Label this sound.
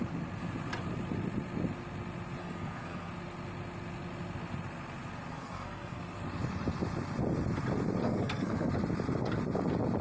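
backhoe loader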